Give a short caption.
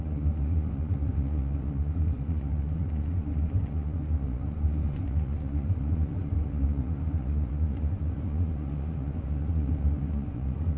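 Steady low rumble of a moving car, road and engine noise heard from inside the cabin.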